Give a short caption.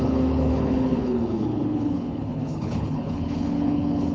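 Irisbus Citelis 18 articulated bus's Iveco Cursor 8 natural-gas engine running.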